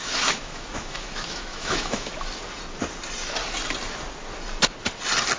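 Sickles and a long-handled tool slashing through tall grass and brambles: repeated swishing strokes, with a few sharp ticks.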